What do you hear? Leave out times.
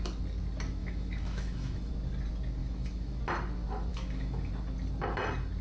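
A ceramic dinner plate being handled and set down: a few light clinks.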